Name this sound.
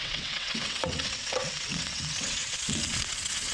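frying food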